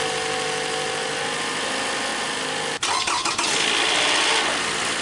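Toyota Camry 2.5-litre four-cylinder engine running just after start-up with its VVT oil filter cleaned. About two and a half seconds in, the same engine starts again as it ran with the filter clogged, with a brief cold-start rattle before settling to idle.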